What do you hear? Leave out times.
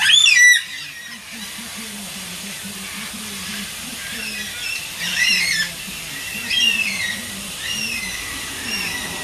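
Carnaby's black-cockatoos calling: scattered short wailing calls.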